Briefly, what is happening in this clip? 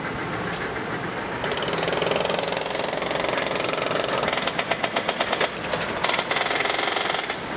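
Loud, continuous noise of track-construction machinery and power tools working on rails and ties, changing abruptly several times.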